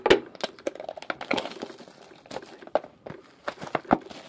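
Cellophane shrink-wrap being torn and peeled off a cardboard trading-card box, giving a run of sharp, irregular plastic crackles, loudest just after the start.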